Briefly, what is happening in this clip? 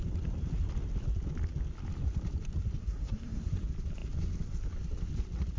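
A mountain bike descending a dirt forest trail, heard from an on-bike action camera: heavy wind rumble on the microphone, tyres rolling over dirt and leaves, and frequent clicks and rattles as the bike goes over bumps.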